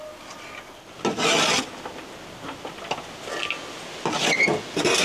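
Short rasping scrapes, one loud stroke about a second in and a few more near the end.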